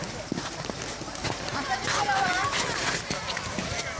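Background voices of people, with one high voice calling out about two seconds in, over scattered sharp clicks.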